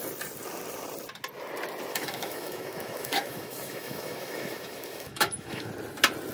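Thick steaks sizzling steadily on the hot grates of a propane grill during the sear. A few sharp clicks of metal tongs on the steel grate come as they are turned, the loudest near the end.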